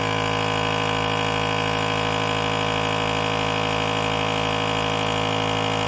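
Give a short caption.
A V840 countertop vacuum sealer's pump motor running steadily, drawing the air out of a bag of ground beef.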